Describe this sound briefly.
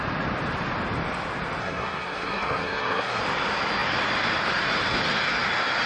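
An aircraft passing overhead.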